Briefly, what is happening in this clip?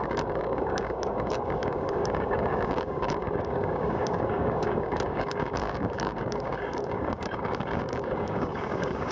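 Wind rushing over a bicycle-mounted camera's microphone, mixed with road noise, during a fast descent.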